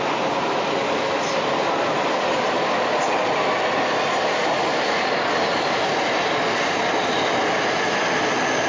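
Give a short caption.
E6 series Komachi Shinkansen, coupled to an E5 series Hayabusa, pulling into the station platform and slowing, a loud steady rushing of the train.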